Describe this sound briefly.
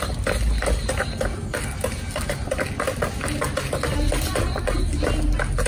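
Chickens pecking at feed around a plastic feeder.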